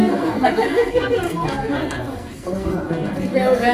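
Several people talking over one another around a table: overlapping conversational chatter.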